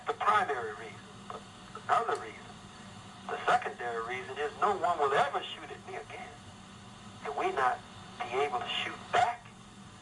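A person talking in short phrases with pauses, in a low-fidelity taped recording that sounds like radio or telephone audio.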